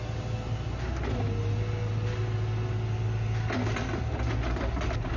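Heavy machine engine running steadily at stump-removal work. A thin held whine starts about a second in, and a run of sharp knocks and clatters follows near the end.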